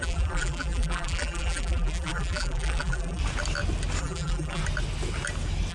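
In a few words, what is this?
footsteps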